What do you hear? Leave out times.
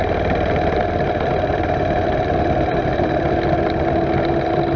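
Mini bike's small single-cylinder engine running at a steady speed while the bike is ridden, heard close up from the bike itself. Its pitch holds steady throughout.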